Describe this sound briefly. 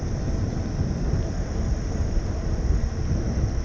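Wind buffeting the microphone of a camera on a moving bicycle: a dense, uneven low rumble, with a steady high hiss above it.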